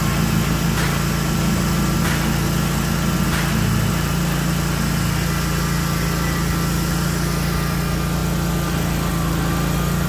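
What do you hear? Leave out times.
Stand-on zero-turn mower's engine running steadily as the mower travels.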